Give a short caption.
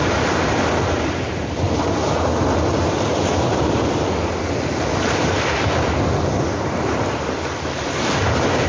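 Small sea waves breaking close by and washing up over a pebble beach.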